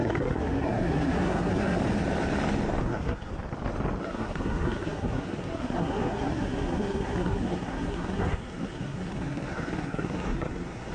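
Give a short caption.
Light helicopter approaching and landing.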